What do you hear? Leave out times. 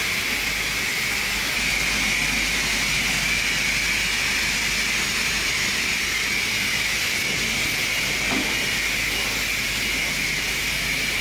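High-pressure car-wash wand spraying water over a dirt-caked sprint car.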